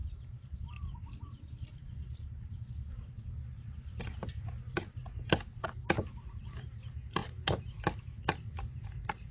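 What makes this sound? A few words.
spoon and bowl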